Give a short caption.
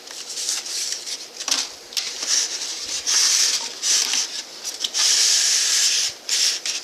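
Cardboard box and its packing being handled: rustling and scraping as things are pulled out, with several stretches of scratchy hiss and many sharp clicks and knocks.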